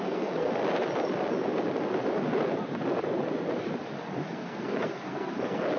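Street traffic at a city intersection: cars passing, with a steady rumble of engines and tyres that swells and eases a few times.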